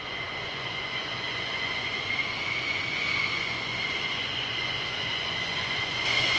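Jet engines of F-15E Strike Eagles running at ground idle: a steady high whine made of several tones over a dull rush. The whine rises slightly in pitch about halfway through, and the sound steps up a little louder near the end.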